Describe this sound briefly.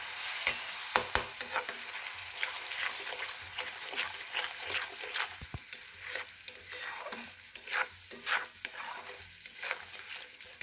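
Masala paste with ground spices frying in oil in a kadai, sizzling, while a steel spatula scrapes and taps the pan as it is stirred.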